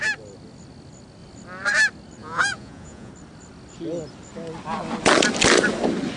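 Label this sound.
geese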